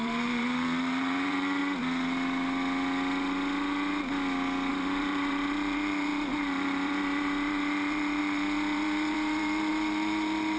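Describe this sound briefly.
MV Agusta F3 800's three-cylinder engine heard onboard at full throttle, climbing through the gears with quick upshifts and holding high revs.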